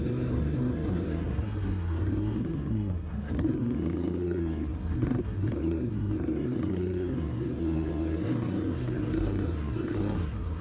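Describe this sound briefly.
Can-Am ATV engine revving hard while churning through deep mud, its pitch rising and falling again and again.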